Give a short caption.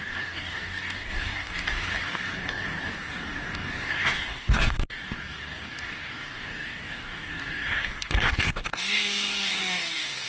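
A vehicle driving a snowy road, heard from inside.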